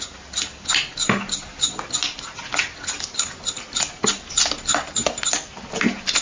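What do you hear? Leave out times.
Foamy shampoo-and-glue slime being stirred and folded with a silicone spatula in a glass dish: irregular wet, sticky squelches and clicks.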